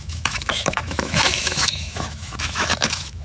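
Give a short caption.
Irregular scraping and rubbing with scattered short clicks as a hand handles a marker and the camera moves against fabric.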